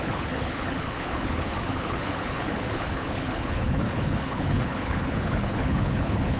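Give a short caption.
Strong wind buffeting the microphone.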